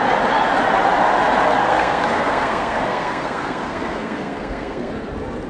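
A large congregation laughing together at a punchline, swelling about half a second in and then slowly dying away.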